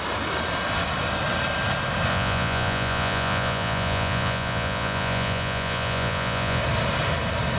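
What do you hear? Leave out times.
Claas Lexion 770 TT combine harvester running under load while threshing rapeseed.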